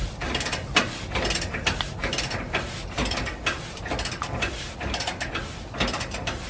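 Socket ratchet wrench clicking in a rapid run as it turns the nut on a sway bar end link.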